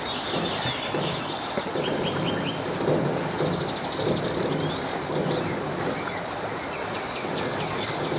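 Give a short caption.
Small birds chirping and twittering in short calls and quick trills over a faint background hum.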